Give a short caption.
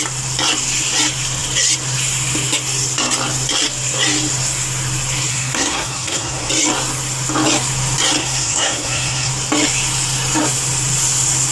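A metal spoon scraping and clinking against a wok as it stirs pork and shrimp paste, with irregular strokes throughout. Under the strokes is a steady sizzle of the meat frying in its own rendered oil.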